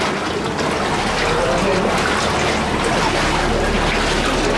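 Water trickling and running along the channel of an underground aqueduct tunnel, a steady rushing noise. Faint voices in the middle and a low steady hum from about a second in.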